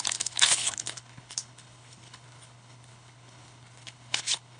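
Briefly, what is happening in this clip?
A Pokémon trading-card booster pack's foil wrapper being torn open and crinkled.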